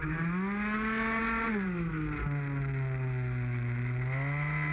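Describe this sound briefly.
Two-stroke 50cc engine of an MBK Mach G racing scooter with a Metrakit kit at high revs, its pitch dipping for corners and climbing again.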